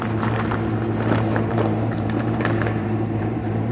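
Paper disposable Kirby vacuum bag rustling and crinkling in scattered light crackles as it is handled and opened out, over a steady low hum.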